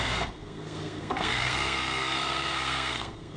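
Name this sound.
sewing machine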